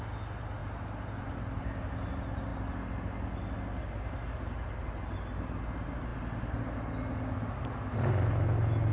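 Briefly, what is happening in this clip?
Diesel freight locomotive engine running at low throttle as it approaches slowly at the head of a double-stack intermodal train, a steady low rumble.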